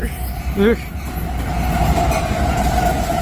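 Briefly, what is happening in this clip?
Norfolk Southern diesel locomotive approaching and passing at speed, its low engine rumble growing louder.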